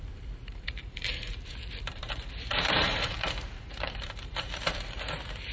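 Small plastic pieces poured and scattered onto a large round metal sheet, pattering and clicking as they land and skitter. The rush of pieces is loudest about two and a half seconds in, then dwindles to scattered ticks.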